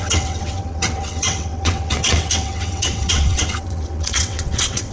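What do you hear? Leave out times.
Metal balloon whisk whisking béchamel sauce in a stainless steel pot.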